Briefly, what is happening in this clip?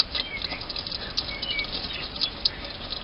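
A hedgehog feeding right beside the microphone: a quick, uneven run of small crunching clicks.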